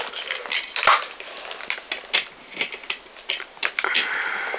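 Model railway wagons being handled and set onto the track: a run of small plastic clicks and taps, the loudest about a second in, with a brief scraping rustle near the end.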